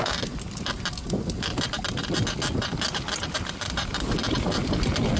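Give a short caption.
Bicycle rolling fast over a rough dirt track.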